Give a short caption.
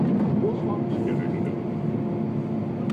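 Inside a JR 185 series electric train while running: a steady low hum with the wheels clattering over the rails.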